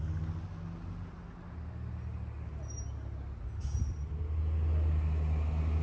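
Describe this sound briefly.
Diesel engine of a transit bus running close by.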